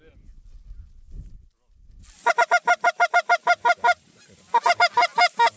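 Geese honking in a rapid, evenly spaced run of short high calls, about eight a second, starting about two seconds in. There is a brief pause, then a second run near the end. Low wind rumble fills the first two seconds.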